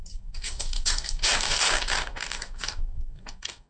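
The foil wrapper of a 2020 Panini Select Football hobby pack being torn open and crinkled by hand, a run of short rips and crinkles, loudest about halfway through.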